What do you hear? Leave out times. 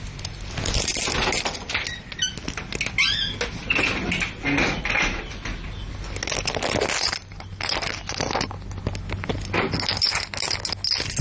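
Car keys jangling, with irregular rattles, clicks and knocks from handling in the car.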